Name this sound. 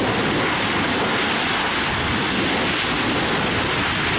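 jet engine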